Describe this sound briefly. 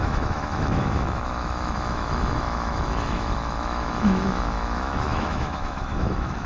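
Small two-stroke motorized-bicycle kit engine running under way.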